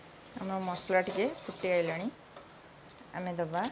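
A woman speaking in two short stretches over faint background noise, with a few light clicks between them.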